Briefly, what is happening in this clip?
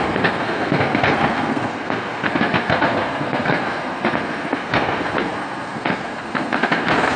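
Aerial fireworks display.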